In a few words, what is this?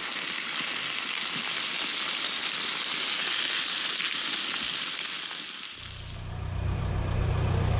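frying food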